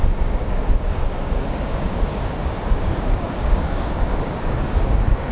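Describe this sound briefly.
Surf washing onto a sandy beach, a steady wash of breaking waves, with wind buffeting the microphone as a low rumble.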